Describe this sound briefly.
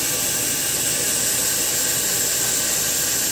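CNC oxy-fuel cutting torch burning through thick steel plate: a steady hiss of the gas jet.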